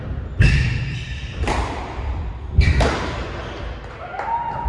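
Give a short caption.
Squash rally.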